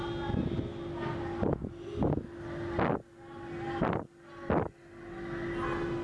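About five short puffs of air buffeting the microphone, spread over a few seconds, over a steady low hum.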